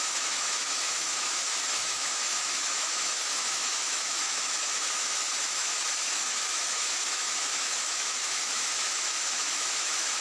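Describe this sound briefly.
Heavy rain falling steadily, an even hiss of drops on roofs and ground that neither builds nor eases.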